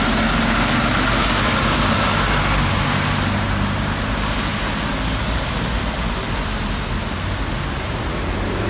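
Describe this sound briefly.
Mercedes-Benz Citaro city buses passing on a wet street.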